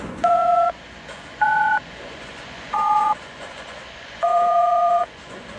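Four touch-tone (DTMF) dialing beeps, each a two-note tone, spaced about a second apart with the last held longest, over the low rumble of freight cars.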